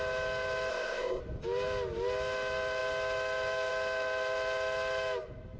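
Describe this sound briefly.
Steam whistle on a Case steam traction engine.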